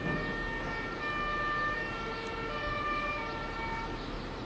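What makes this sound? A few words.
siren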